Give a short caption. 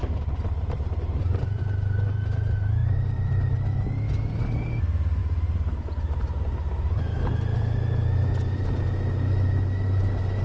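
Honda ST1300's V4 engine running as the motorcycle rides along, with a higher whine that climbs in pitch several times as it speeds up. Scattered knocks come as it rolls over cobblestones.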